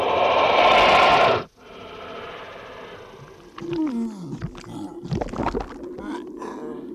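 A woman's loud scream cuts off suddenly about two seconds in. After it comes an underwater soundscape: a steady low tone with whale-like gliding calls that dip and rise, and scattered clicks.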